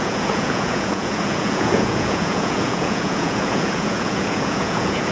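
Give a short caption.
Steady rush of water flowing over and around boulders in a shallow rocky stream.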